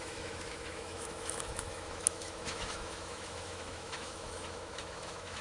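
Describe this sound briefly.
John Deere 7820's six-cylinder diesel engine working under heavy load as it pulls a five-bottom moldboard plow through wet ground: a steady drone that grows fainter as the tractor moves away.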